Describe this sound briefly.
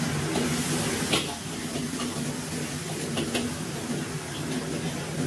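Commercial gas wok burner running steadily under a wok of simmering, steaming sauce. A few brief knocks of cookware sound over it.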